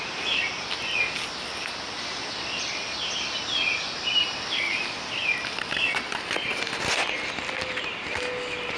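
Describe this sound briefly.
Small birds chirping, with many short calls, alongside occasional footsteps and sharp knocks.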